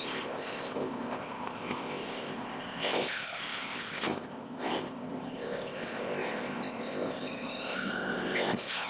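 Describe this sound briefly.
Radio-controlled monster truck driving on a dirt course: its motor and drivetrain whine rises and falls as it speeds up and slows. Several sharp thumps and knocks come as it hits ramps and lands jumps.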